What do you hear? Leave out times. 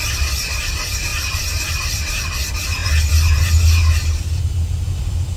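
A vise's moving jaw being rubbed back and forth by hand on a wet abrasive sheet, a continuous gritty scrubbing as the jaw face is flattened.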